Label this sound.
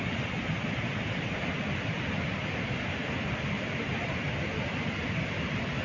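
river weir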